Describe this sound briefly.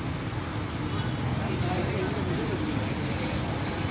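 Street noise: steady road traffic with voices in the background.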